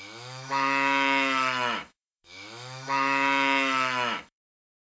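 A cow mooing twice. Each moo lasts about two seconds, starts softer, swells louder partway through on a steady pitch, and drops away at the end.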